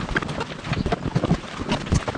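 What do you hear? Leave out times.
Quick, irregular footsteps on a dirt portage trail from someone walking under a carried canoe, with scattered knocks.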